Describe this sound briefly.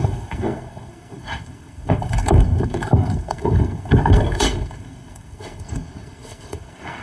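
A spoon clinking and scraping against a pot as thick casserole filling is scooped into a baking pan.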